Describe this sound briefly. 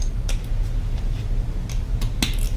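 Metal hand tools clinking in a toolbox drawer as an 8 mm socket is picked out and fitted onto a ratchet.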